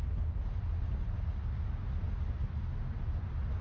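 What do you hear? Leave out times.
Wind buffeting an action camera's microphone on a moving bicycle: a steady, loud low rumble.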